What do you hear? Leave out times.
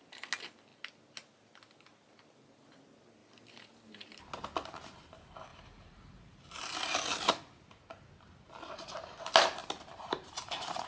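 Packaging from a blind box being unwrapped.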